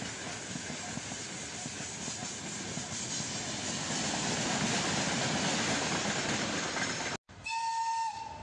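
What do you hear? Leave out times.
Freight train wagons, open gondolas and hoppers, rolling past close by: a steady rumble with the rattle and clatter of wheels over the rail joints.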